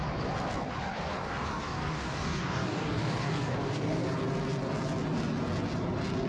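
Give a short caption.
Jet aircraft engines at takeoff power: a loud, continuous jet noise with slowly sweeping rising and falling tones as the aircraft climbs away.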